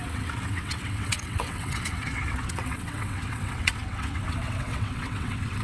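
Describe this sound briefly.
Battery-powered toy trains running on plastic track: their small motors make a steady whirring hum.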